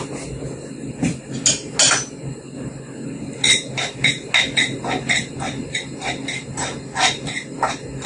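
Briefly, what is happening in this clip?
Metal spoon clinking and scraping against a clay pot while sugar is stirred as it caramelizes for caramel colour.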